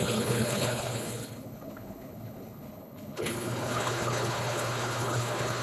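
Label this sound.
lathe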